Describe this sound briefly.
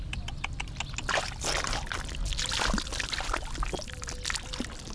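Hands splashing and squelching in shallow muddy water.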